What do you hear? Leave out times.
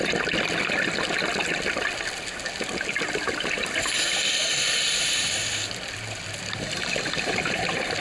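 Scuba regulator breathing heard underwater.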